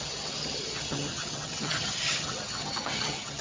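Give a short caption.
Steam locomotive letting off steam in a steady hiss.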